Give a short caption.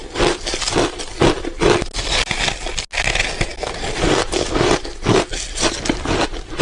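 Loud crunching and crackling of crumbly frozen frost ice being bitten and chewed, a dense, continuous run of crunches with no pause.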